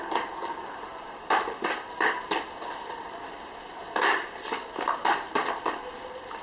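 Moonology oracle cards being shuffled by hand: a dozen or so sharp card snaps and slaps at uneven intervals, the loudest about four seconds in.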